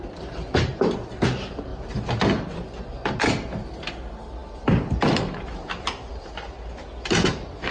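Wooden ferret-hutch lids with wire-mesh panels being shut and knocked against the hutch frames: a series of irregular sharp knocks, the loudest right at the start.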